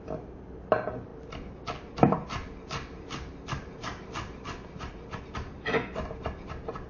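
Chef's knife mincing fresh ginger on an end-grain wooden cutting board: a few scattered chops, then a run of quick, even chops at about four a second that thins out near the end.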